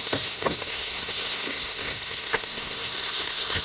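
Meat cutlets and sliced potatoes sizzling on a portable gas grill: a steady frying hiss with scattered small pops and crackles.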